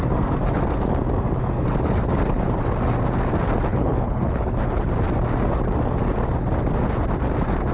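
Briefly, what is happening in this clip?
Locost 7 kit car's engine running steadily at light throttle at about 28 mph, a constant low drone, with wind buffeting the microphone in the open cockpit.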